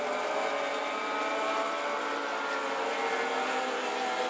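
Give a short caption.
A pack of mini late model dirt-track race cars running at speed around the oval, several engine notes overlapping and drifting slowly in pitch, steady and loud.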